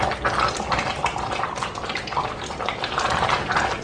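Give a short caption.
Thick okra stew simmering in a stainless steel pot, with many small irregular bubbling pops, while a spoon stirs it.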